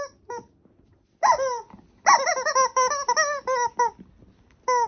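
Squeaky rubber chicken toy squeaked under a cockatoo's beak and feet, honking squeaks that waver in pitch: a few single squeaks, a longer one, then a fast run of squeaks for about two seconds, and one more near the end.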